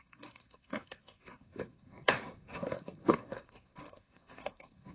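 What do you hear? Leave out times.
Close-miked crunching and chewing as a piece of white chalk coated in thick brown paste is bitten and chewed.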